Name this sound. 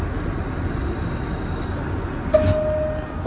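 subway train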